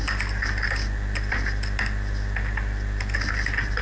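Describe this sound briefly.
Typing on a computer keyboard.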